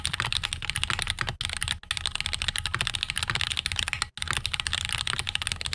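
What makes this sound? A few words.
mechanical keyboard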